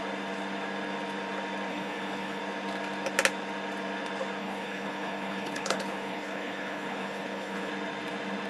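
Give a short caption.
Scattered small clicks and taps as the aluminium bottom cover of a MacBook Pro is refitted and screwed down by hand, over a steady low electrical hum.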